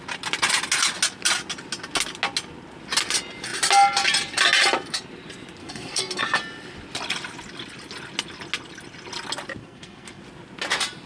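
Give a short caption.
Stainless steel pots and a metal plate clinking and knocking as they are handled on a wooden table, a few strikes ringing briefly.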